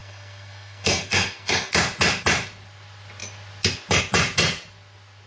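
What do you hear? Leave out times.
Hammer striking a steel drift punch in quick runs of several sharp metallic blows, with short pauses between runs, driving a main ball bearing off a 1939 Lister D stationary engine's crankshaft held in a vise. A steady low hum sits underneath.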